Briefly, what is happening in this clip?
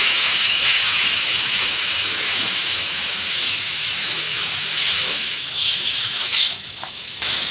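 Steam hissing out of the pressure valve on the lid of an Afghan cauldron, a pressure kazan, as it vents.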